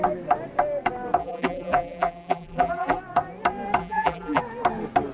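Group of mourners singing a hymn with steady rhythmic hand clapping, about three to four claps a second.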